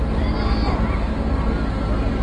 Binaural recording of Les Machines de l'île.
recorded with Soundman OKM + Sony D100
sound posted by Katarzyna Trzeciak
France métropolitaine, France, 22 August 2019